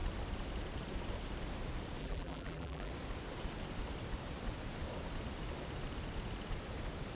Soundscapes > Nature
20250907 06h33m30 Gergueil Bird
Subject : Ambience recording of Gergueil, at the start of "Brame" season (Stags shouting). My uncle saw some that boars digged a fair bit around fields and so I was trying to record that. Date YMD : 2025 September 07 19h53 Location : Gergueil 21410 Bourgogne-Franche-Comté Côte-d'Or France. GPS = 47.23784608300959, 4.822730587340072 Facing NW. Hardware : Zoom H2n with a sock as a windcover. Held up in a tree using a Smallrig magic arm. Weather : Processing : Removing 1 gain on side channels. Trimmed and normalised in Audacity. Notes : That night, I recorded with 4 microphones around the village.
MS-RAW, H2n, Cote-dOr, France, MS, Bourgogne, night, Zoom, rural, country-side, 21410, countryside, Bourgogne-Franche-Comte, Gergueil